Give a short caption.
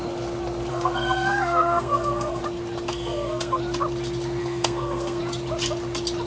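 A flock of hens clucking in low, wavering calls, in a few short bouts. A steady hum runs underneath.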